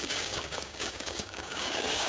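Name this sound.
tissue paper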